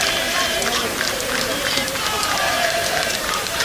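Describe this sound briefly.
Football players on the pitch shouting and calling to each other, with spectators' voices behind, faint and overlapping.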